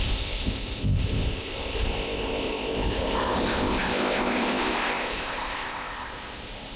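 Thunderstorm nature-sounds recording: rain with low rumbling thunder, swelling to a loud rush about halfway through and then fading away.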